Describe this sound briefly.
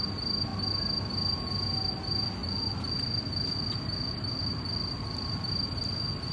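Cricket chirping in a steady, high-pitched, evenly pulsing trill, over a low rumble of background street noise.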